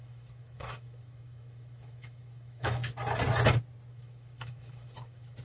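Paper being rummaged and slid about: a brief rustle, then a louder scraping, rubbing rustle lasting about a second midway, then lighter rustling, over a steady low hum.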